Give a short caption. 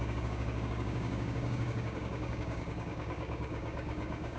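Royal Enfield Classic's single-cylinder engine running at raised revs.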